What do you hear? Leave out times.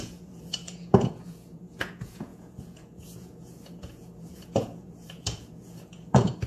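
Wooden rolling pin rolling pita dough flat on a countertop: a soft rubbing broken by scattered sharp clacks and knocks where the pin and its handles hit the counter, over a steady low hum.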